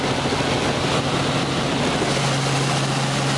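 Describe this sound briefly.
Helicopter in flight heard from inside its cabin: loud, steady engine and rotor noise with a strong low hum under an even rush of air.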